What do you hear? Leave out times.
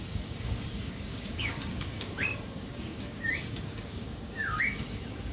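Caged Javan myna (jalak kerbau) singing.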